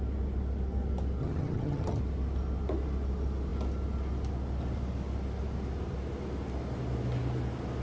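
A bus engine running, a steady low rumble that thins out about six seconds in.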